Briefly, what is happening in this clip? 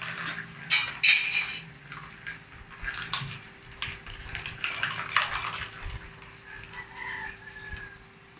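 A cat pawing and scratching at a round corrugated-cardboard scratch board with a plastic ball track.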